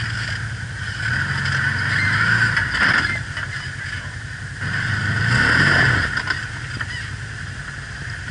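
Can-Am side-by-side engine revving in two swells as the machine climbs onto a rock ledge, the second rising and falling back in pitch. A single sharp knock comes about three seconds in.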